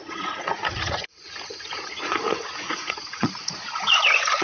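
Water trickling and dripping out of a perforated plastic jug eel trap as it is lifted from the water, with small clicks and rustles of plants. The sound cuts out abruptly about a second in and picks up again, growing louder near the end.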